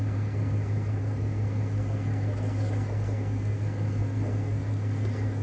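Steady cabin drone of a McDonnell Douglas MD-88 moving on the ground after landing, its rear-mounted JT8D engines running at idle, with a deep constant hum under an even rushing noise.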